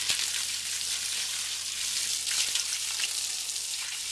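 A horse urinating: a steady stream splashing and hissing onto wet dirt.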